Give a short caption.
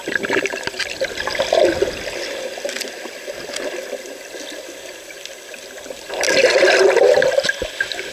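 Muffled underwater water noise picked up by a submerged camera, with several louder swishing gurgles of moving water.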